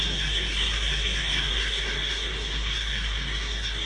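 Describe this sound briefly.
Kioti CK3510 compact tractor's three-cylinder diesel engine working under load while pushing snow. It grows louder as the tractor comes in close and fades as it backs away.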